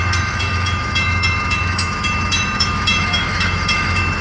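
Railroad grade-crossing warning bell ringing repeatedly, about three or four strikes a second, over a steady low rumble from the approaching train.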